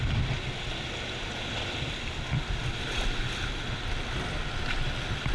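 Steady rushing of turbulent white water churning below a dam.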